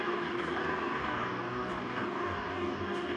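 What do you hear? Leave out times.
Steady hum of an electric fan running, with an even hiss under it.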